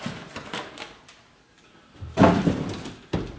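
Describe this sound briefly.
Cardboard boxes being handled: the printed outer box scraping as it slides up off the plain inner cardboard box, with a few knocks as the boxes are shifted and set down.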